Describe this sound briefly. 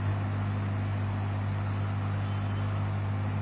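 Hot air rework station handpiece blowing steadily over a laptop motherboard: an even rush of air over a low, steady hum, heating the solder to remove capacitors from the CPU core voltage regulator section.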